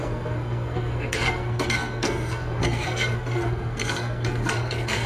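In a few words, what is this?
spatula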